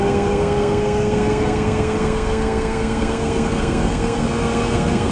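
Yamaha R6 inline-four sport bike engine with an aftermarket exhaust, pulling hard in one gear, its pitch climbing steadily as the bike accelerates, over steady wind rush.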